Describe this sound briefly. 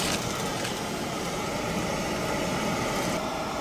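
Portable gas camp stove burners running with a steady roar, with meat sizzling in a frying pan.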